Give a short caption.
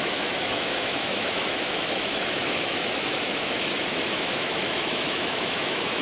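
Steady rushing of a shallow, rocky river.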